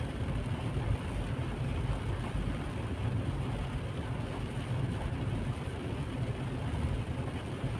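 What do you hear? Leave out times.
Steady noise of heavy rain on a moving car and its tyres on the flooded road, heard from inside the cabin, with the engine's low rumble underneath.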